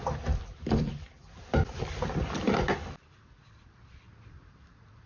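Cloth rustling and small objects knocking on a table as a canvas tote bag is handled and packed, with a few sharp knocks. It cuts off abruptly about two and a half seconds in, leaving faint room tone.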